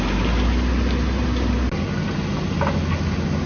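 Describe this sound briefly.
Heavy diesel engines of a wheel loader and an excavator at work.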